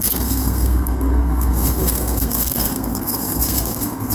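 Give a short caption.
Raffia yarn crackling and rustling faintly as a crochet hook pulls loops through it, in scattered small crinkly ticks.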